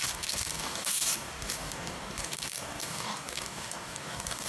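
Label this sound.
plastic packaging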